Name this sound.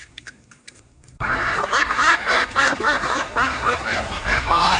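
duck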